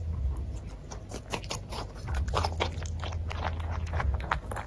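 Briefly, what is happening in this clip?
A pet rabbit chewing pieces of fruit and carrot: a quiet, fast run of small crunching clicks.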